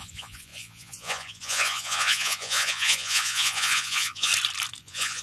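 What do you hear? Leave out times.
Cold water poured over a batch of freshly boiled snails to cool them quickly: a few light clicks of shells.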